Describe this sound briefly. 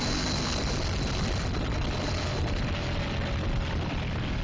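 Car travelling at high speed: steady engine hum under road and wind noise.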